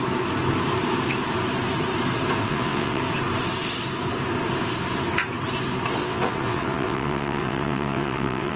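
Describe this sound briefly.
A tempering of dried red chillies and cumin seeds sizzles softly in hot oil in a kadai.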